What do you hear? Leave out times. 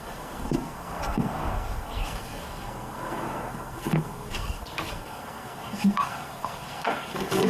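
Wooden geta sandals knocking on wooden boards: about eight sharp, irregularly spaced wooden clacks as they are walked on and stepped out of.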